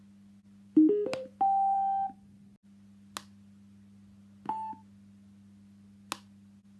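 GGSDY S111 Bluetooth speaker being switched on and put into pairing mode. A button click is followed by a quick rising three-note start-up chime and a held beep. A few more button clicks follow, one of them with a short, higher beep about four and a half seconds in. A faint steady low hum runs underneath.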